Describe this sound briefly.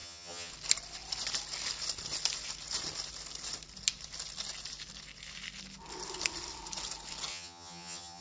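Chalk scraping and rubbing across a board in quick, irregular strokes.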